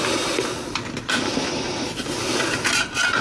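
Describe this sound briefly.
Light plastic clicks and rattles of a cassette tape being handled and readied for the open deck of a portable cassette player, over a steady hiss. The clicks come irregularly, about half a dozen in all.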